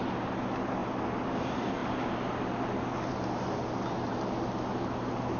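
Steady rush of circulating water with an even low hum from the pumps and filters of a recirculating aquaculture fish-tank system.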